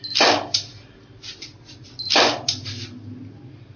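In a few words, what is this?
camera shutter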